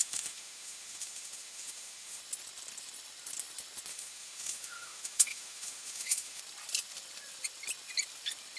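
Plastic zip-top bag crackling as it is filled with mousse, handled and squeezed for piping: scattered sharp clicks with a few short high squeaks.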